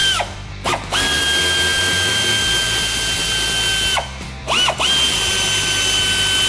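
Pneumatic air ratchet with an 8 mm socket backing out wheel-well liner bolts: a steady high whine in bursts of a few seconds, each rising as it spins up and dropping off when the trigger is released, with short blips between.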